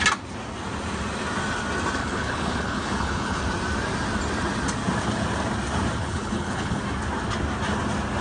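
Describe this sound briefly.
Violent storm wind blowing hard with rain, heavy wind noise over the microphone.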